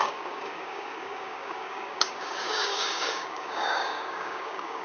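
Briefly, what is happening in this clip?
A metal pot of just-boiled water being handled: a sharp knock, a click.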